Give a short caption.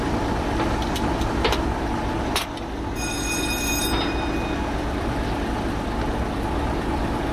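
Narrow-gauge diesel locomotive's engine idling steadily.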